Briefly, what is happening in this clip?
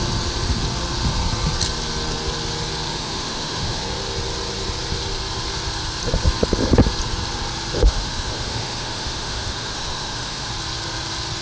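High-pressure sewer jetter running steadily, its engine-driven pump going under a continuous hiss as the jetting hose works inside the drain.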